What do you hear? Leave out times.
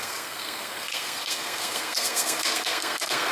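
Small paper sachet handled and torn open by hand.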